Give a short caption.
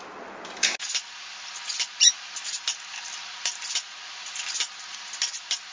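BoomCo toy dart blaster being fired repeatedly and its Smart Stick darts hitting plastic and paper wall targets.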